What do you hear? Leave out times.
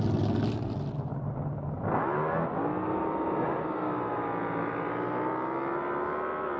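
Drag boats' racing engines running at full throttle on their runs, their engine note sweeping down and up as each boat passes. Several runs follow one another, each breaking off abruptly into the next.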